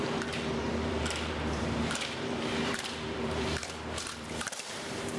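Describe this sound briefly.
Steady machinery hum of an indoor ski hall, two steady tones over a low drone.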